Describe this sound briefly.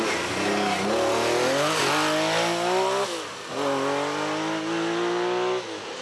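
A succession of Porsche 911 rally cars' flat-six engines driven hard. Each car revs up through the gears with the pitch climbing and dropping back at each shift.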